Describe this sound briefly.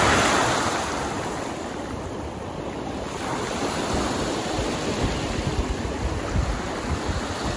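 Small waves breaking and washing over a pebble beach.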